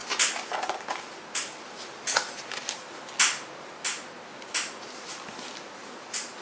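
Pages of a large photo book being turned and handled: a series of short, crisp rustles and flaps, roughly one a second.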